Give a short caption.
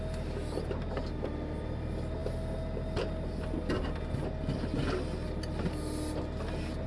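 Kioti DK6010 tractor's diesel engine running steadily while powering its KB2485 backhoe, with a hydraulic whine that comes and goes as the controls are worked.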